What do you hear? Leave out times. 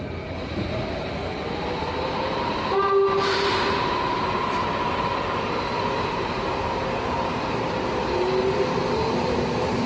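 Kyoto Municipal Subway 10 series train pulling out of the station: its electric motors whine, rising in pitch as it gathers speed.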